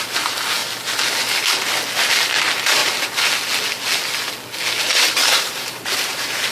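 White tissue paper rustling and crinkling as a small taped-up package is unwrapped by hand, with irregular sharper crackles, the loudest about one and a half, two and a half and five seconds in.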